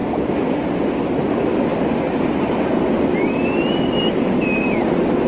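Steady low rushing riverside ambience, slowly growing louder, with a brief high gliding whistle about three and a half seconds in.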